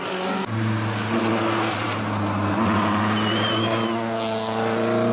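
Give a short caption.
Subaru Impreza WRC rally car's turbocharged 2.0-litre flat-four engine revving hard, its pitch climbing and dropping repeatedly through gear changes as the car accelerates and corners.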